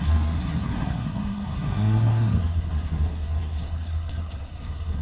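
Truck engine driving through a parking structure: it revs up twice, the second time loudest about two seconds in, then drops back to a steady low running.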